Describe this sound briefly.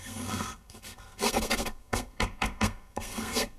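Pencil scratching on paper in short, quick strokes, coming in clusters.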